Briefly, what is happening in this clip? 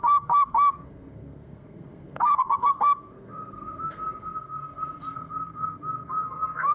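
Zebra doves cooing: rapid series of short, clipped notes in three loud bursts.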